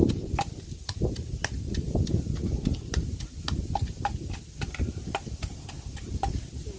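A pestle knocking irregularly in a clay mortar, several knocks a second, over the low rumble of wind on the microphone.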